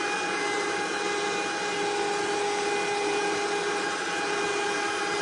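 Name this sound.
handheld vacuum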